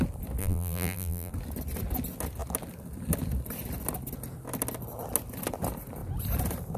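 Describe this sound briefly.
Noise of travel down a dry dirt trail: an uneven low rumble with many scattered clicks and knocks.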